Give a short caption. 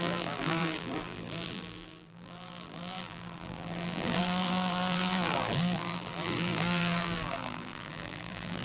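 Several micro dirt bikes' small engines revving up and down as the bikes ride past one after another, the pitch rising and falling again and again over a steady low drone.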